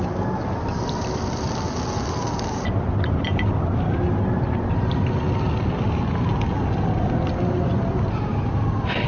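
Emergency-vehicle siren wailing, its pitch slowly rising and falling, over steady outdoor background noise, with a few light clicks.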